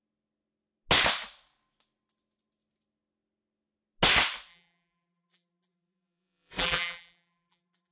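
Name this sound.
pistol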